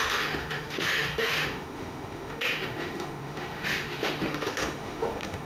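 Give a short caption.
Felt-tip markers scribbling on paper in short scratchy strokes, with small clicks of markers being handled in a plastic marker case.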